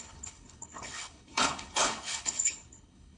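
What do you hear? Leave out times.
Motorcycle grille being rocked and popped out of its mounts.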